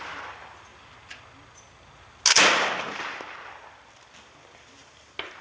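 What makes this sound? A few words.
grenade launcher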